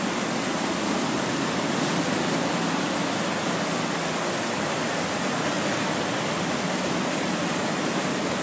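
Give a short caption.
Water fountain jets and falling-drop display splashing steadily into the basin, a continuous even rush of water.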